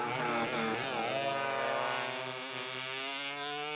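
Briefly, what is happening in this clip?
Vintage dual rear-engine racing karts on track, their engines revving up and down as they pass and go through corners. Several overlapping engine notes rise and fall in pitch repeatedly.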